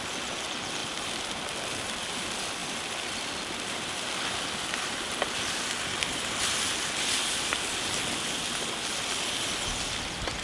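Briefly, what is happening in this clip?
Beef rendang simmering in its coconut sauce in a pan over an open fire.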